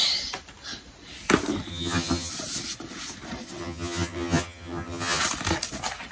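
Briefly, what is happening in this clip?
Tissue paper rustling and crinkling as a cardboard shoe box is opened and unwrapped.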